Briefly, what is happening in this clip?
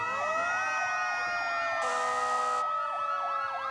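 Several fire truck sirens sounding at once as the trucks pass, their rising and falling tones overlapping.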